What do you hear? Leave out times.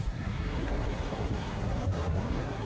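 Wind buffeting the microphone over water rushing and splashing along a kayak hull as it rides up and over a swell.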